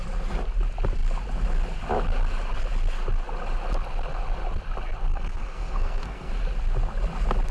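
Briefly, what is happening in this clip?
Wind buffeting the microphone on a small sailing catamaran under way, with water rushing past the hulls and spray splashing over the deck.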